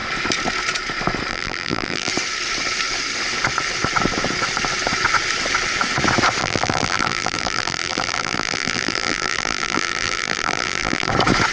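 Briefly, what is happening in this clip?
Mountain bike riding along a concrete path: a steady hiss of rolling tyres and rushing air, with frequent short clicks and knocks.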